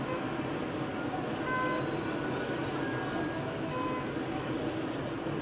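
Steady street traffic noise of cars and motorcycle engines, with a few short tones now and then.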